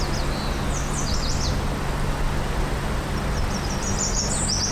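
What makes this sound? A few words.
bird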